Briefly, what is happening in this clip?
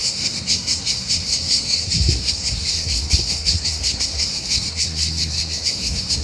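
Crickets chirping in a steady, rapid, even pulse, with a faint low hum underneath.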